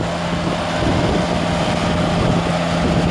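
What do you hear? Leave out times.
Ventrac compact tractor's engine running steadily under load as it drives a front-mounted mower deck cutting tall grass and weeds.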